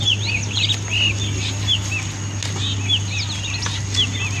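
Many small birds chirping, a rapid scatter of short arching calls, over a steady low hum, with one sharp click about halfway through.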